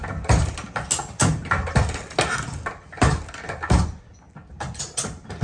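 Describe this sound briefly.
Power carpet stretcher being levered to stretch carpet onto the tack strip, giving a string of irregular sharp clacks and knocks from its lever and head.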